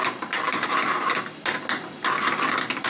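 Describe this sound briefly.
A long-handled metal spoon stirring prawn bhuna in a frying pan on a high gas flame, scraping and clinking against the pan while the sauce sizzles.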